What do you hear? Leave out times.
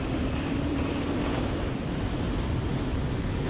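Steady wind buffeting on the microphone over the running engine of a Beta 500 RR-S, a single-cylinder four-stroke dual-sport motorcycle, moving along at speed.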